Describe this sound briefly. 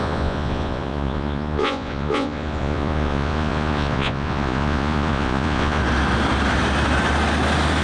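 Lorries and cars going round a roundabout, engines running and tyres on the road.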